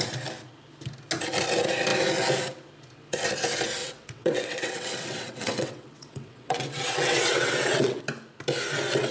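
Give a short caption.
Metal spoon scraping frost off the inside of a freezer, in repeated rasping strokes.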